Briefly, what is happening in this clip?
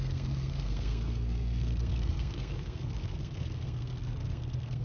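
Inside a car driving through a heavy rain and hail storm: a steady low rumble of the engine and tyres on the wet road, with rain and hail pelting the roof and windshield.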